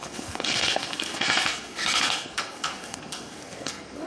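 Airsoft guns firing: three short full-auto bursts of rapid clicking shots, the first under a second in and the others at about one and a half and two seconds, with scattered single shots around them.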